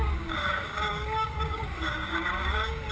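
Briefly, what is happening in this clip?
Boat's motor heard underwater through the towed camera's housing while trolling.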